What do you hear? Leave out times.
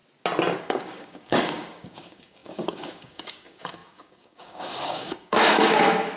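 A sheet of drywall and a large metal square being handled on a workbench: scraping and sliding.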